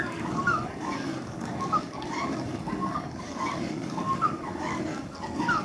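Traditional rice husking mill grinding with a steady low rumble as its upper drum is swung round by a wooden pole, while small birds chirp again and again. A loud pitched call at the very start.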